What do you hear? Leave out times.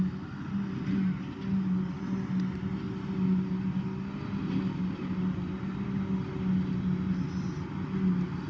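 Claas Jaguar 880 self-propelled forage harvester and John Deere 6175R tractor running side by side while the harvester chops grass silage into the trailer. The sound is a steady heavy engine drone with a low hum that wavers slightly in pitch.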